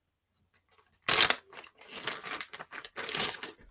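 Scratchy rubbing and crinkling close to the microphone as makeup is wiped off, in three bursts starting about a second in, the first the loudest.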